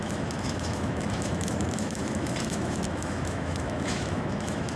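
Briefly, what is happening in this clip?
Wood fire of twigs and branches crackling faintly, with irregular sharp snaps over a low hiss.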